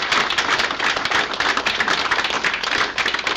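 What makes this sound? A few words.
applause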